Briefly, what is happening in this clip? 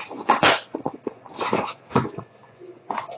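Cardboard trading-card boxes being handled and opened by hand: quick scrapes and rustles as boxes slide and are set down, and a box being slit open with a cutter.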